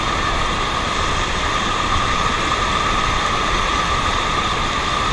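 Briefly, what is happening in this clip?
Steady rushing of fast, choppy river water around an inflatable raft.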